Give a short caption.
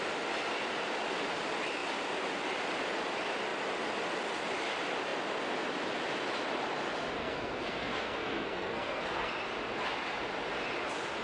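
New York City Subway trains running through an underground station on tracks on both sides of the platform: a loud, steady rumble of wheels on rail.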